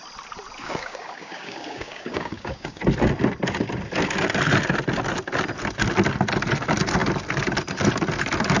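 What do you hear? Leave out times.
Rain pattering on a surface.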